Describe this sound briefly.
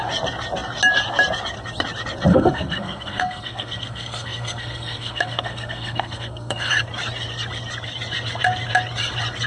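Metal spoon stirring a thin, milky slime mixture of glue, water and baking soda in a bowl, clinking and scraping against the sides at irregular intervals.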